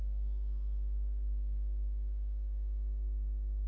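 Steady low electrical mains hum with a stack of even overtones, unchanging throughout.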